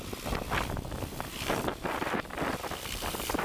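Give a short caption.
Pressure washer jet blasting dirt off a mini excavator's rubber tracks and undercarriage: a loud, steady spray hiss, with wind buffeting the microphone.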